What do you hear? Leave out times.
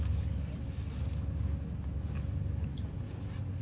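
Double-decker bus heard from the upper deck.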